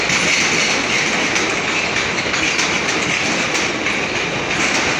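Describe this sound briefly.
CTA 'L' rapid-transit train rolling slowly through yard switches, its wheels clattering over the rail joints with a high screech from the wheels running steadily underneath.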